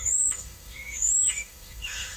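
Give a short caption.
Geese honking: a dozen or so separate calls spaced irregularly, some dropping sharply in pitch.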